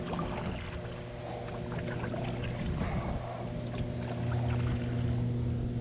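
A steady low electric hum with a few even overtones, growing a little louder about four seconds in, with a few light clicks of handling on top.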